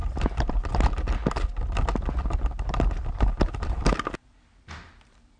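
Rapid, irregular thumping and knocking of running footsteps and a handheld camera jolting low over the floor, cutting off suddenly about four and a half seconds in. A brief faint rustle follows, like a paper bag.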